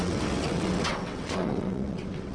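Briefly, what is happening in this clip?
Railway workshop machinery running: a steady mechanical noise with a hum that comes in three spells, each stopping abruptly.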